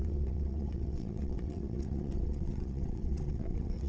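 Steady low rumble on a GoPro action camera's microphone, with scattered sharp clicks as cyclists in cleated shoes walk and wheel road bikes over brick paving.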